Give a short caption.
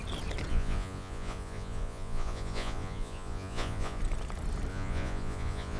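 Strong, cold wind buffeting the microphone, a deep rumble throughout.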